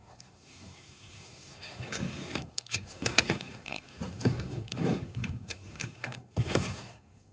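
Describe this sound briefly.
Irregular clicks, clinks and light rattles of hand tools and metal parts being handled during starter motor removal, mixed with rubbing and scuffing close to the microphone.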